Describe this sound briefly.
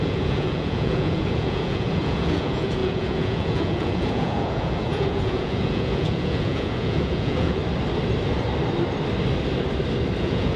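Loaded aggregate hopper wagons of a freight train rolling past, their wheels running steadily on the rails.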